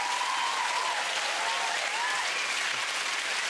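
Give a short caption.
Studio audience applauding.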